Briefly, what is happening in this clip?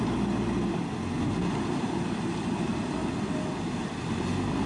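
JCB backhoe loader's diesel engine running steadily as the machine works its front bucket in a flooded river, over the rush of fast-flowing water.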